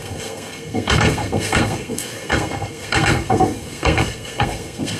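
Silicone pastry brush swept back and forth across the ridges of a grill pan, oiling it: a series of rasping scrapes, about two a second, stopping near the end.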